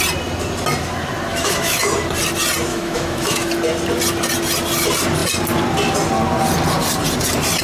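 Chinese cleaver slicing raw pork belly on a wooden chopping board, the blade knocking against the board in irregular strokes.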